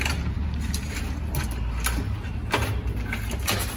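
Bicycle chain being worked back onto the sprockets and the cranks turned, giving irregular metallic clicks and rattles from the chain and gears, the sharpest near the end.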